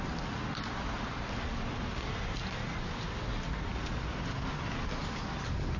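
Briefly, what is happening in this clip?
City street ambience.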